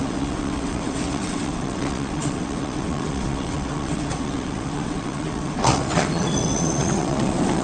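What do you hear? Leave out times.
Singapore MRT C151C and C151A trains braking into a station, heard together from inside the cars over a steady rumble.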